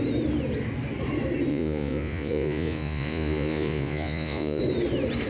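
Domestic pigeons cooing steadily, with a few thin, high, drawn-out tones above that each drop at the end.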